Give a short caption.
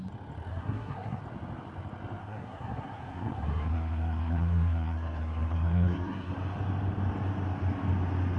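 Farm machinery engine running steadily with a low hum in a rice field at harvest.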